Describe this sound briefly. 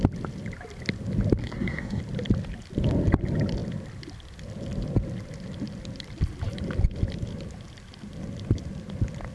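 Underwater sound picked up by a camera sealed in a plastic waterproof bag.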